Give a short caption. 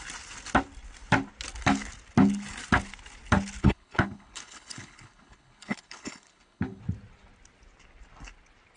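Chopping on wood.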